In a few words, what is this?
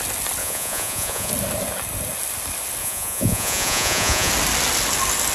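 rain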